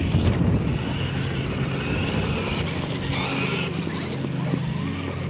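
Radio-controlled scale monster trucks racing across a dirt track and over ramps, their motors whining steadily.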